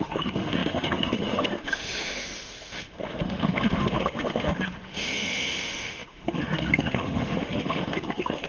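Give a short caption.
Scuba diver breathing through a regulator underwater: a short hissing inhale.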